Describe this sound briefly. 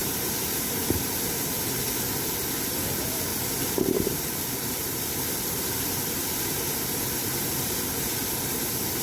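Waterfall's steady roar of water pouring onto rock, with a few brief knocks scattered through.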